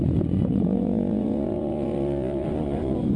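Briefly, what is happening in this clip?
Motocross bike engine heard onboard at race pace.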